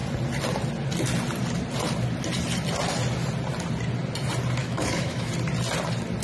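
Steel ladle scraping and clinking against a stainless-steel bowl as chicken pieces are tossed through chilli powder and salt. The clinks come irregularly, about twice a second, over a steady low hum.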